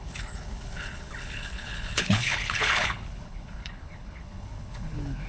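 Fishing rod being cast: a single sharp snap as the rod whips forward, followed by under a second of hiss, as of line running off the reel.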